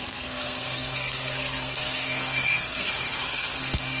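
Stick welding arc burning on a 1/8-inch 7018 rod at about 105 amps: a steady frying hiss. A low steady hum joins about a second in, and there is one sharp tick near the end.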